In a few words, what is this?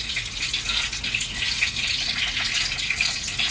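running water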